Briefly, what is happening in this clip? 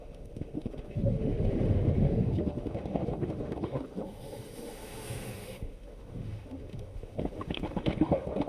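Scuba diver breathing through a regulator underwater: a short hiss on each inhalation.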